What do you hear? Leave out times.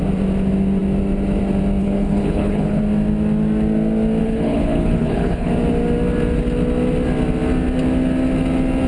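Car engine heard from inside the cabin while lapping a race track, its revs climbing under acceleration.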